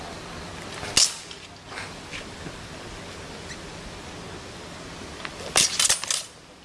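Steel longswords clashing in sparring: one sharp, ringing clash about a second in, then a quick flurry of several clashes near the end.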